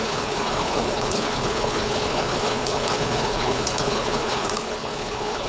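Computer mouse clicks, each a quick press-and-release pair, coming every second or so over a steady hum.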